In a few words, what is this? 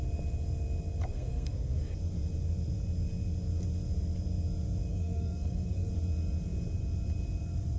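rumble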